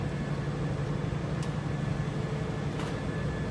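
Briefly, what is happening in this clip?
Rubber extrusion line running: a steady machine hum with a thin, steady high whine over it and a few faint clicks.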